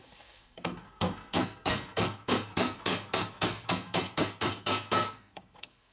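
Hammer rapidly tapping a long socket to drive a new ball bearing into the impact wrench's hammer housing: a single blow, then an even run of about five or six sharp metallic strikes a second for about four and a half seconds, which then stops.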